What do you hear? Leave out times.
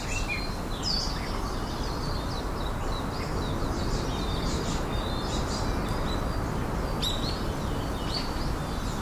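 Small birds chirping and calling.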